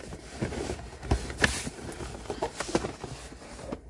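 Handling noise: scattered, irregular knocks and rustles as a cardboard box full of VHS tapes is lifted and moved up close, the cassettes' plastic cases knocking against each other.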